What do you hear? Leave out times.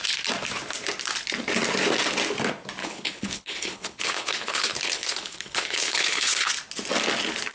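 Empty MRE packaging.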